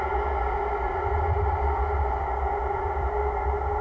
viewpoint platform within a small nature preserve, Schöneberger Südgelände park, contact microphones attached to the metal construction, wind and passing by trains
(Sony PCM D50, DIY contact mics)
Berlin, Germany, 16 March 2019